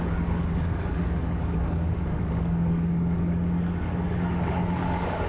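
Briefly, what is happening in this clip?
Car engine droning steadily, heard from inside the cabin while driving.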